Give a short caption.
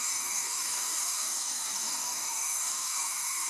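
Steady hiss of compressed air flowing through the hose and regulator into a collapsed 300-gallon holding tank at about 5 psi, pressurising it to push the walls back out.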